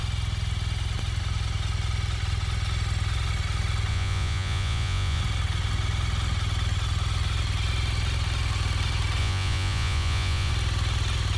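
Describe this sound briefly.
A BMW R 1200 GS boxer-twin motorcycle engine running steadily at idle.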